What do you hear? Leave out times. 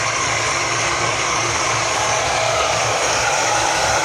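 Bizon ZO56 Super combine harvester running steadily while cutting triticale, its engine and threshing gear working together.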